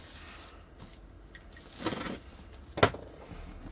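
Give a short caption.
Packing tape and black plastic bin-bag wrapping being cut and torn off a parcel.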